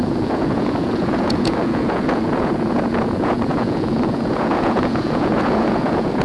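Steady wind noise buffeting the microphone of a camera on a moving bicycle.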